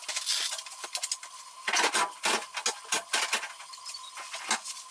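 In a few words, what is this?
hand tools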